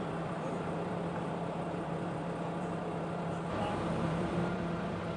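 Heavy truck's diesel engine running steadily with a constant low hum, swelling a little about four seconds in, as the prime mover hauls a low-loader trailer.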